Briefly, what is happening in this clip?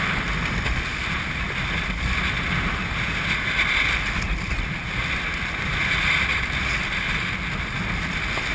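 Wind rumbling on the microphone over the splash and wash of choppy sea water around a sea kayak as it is paddled.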